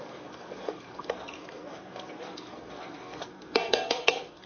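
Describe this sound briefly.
A spoon stirring vegetable stock into a thickened roux sauce in a stainless steel sauté pan, with liquid sloshing and the spoon scraping and clicking against the pan.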